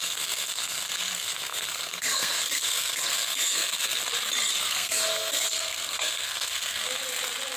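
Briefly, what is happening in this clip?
Sliced brinjal (eggplant) sizzling in hot oil in an iron kadai.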